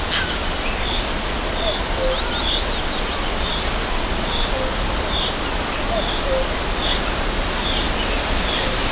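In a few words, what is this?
bird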